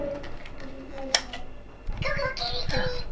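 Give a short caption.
A toddler's voice, babbling and exclaiming.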